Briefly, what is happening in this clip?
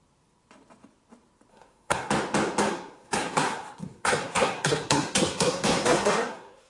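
Small hammer nailing a lid onto a wooden box: a few light taps to start the nail.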